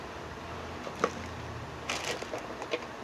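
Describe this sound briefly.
Tarot cards being shuffled and handled by hand.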